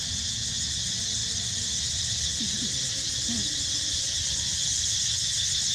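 Steady, high-pitched chorus of droning insects over a low rumble, with a few faint short calls about two and a half seconds in.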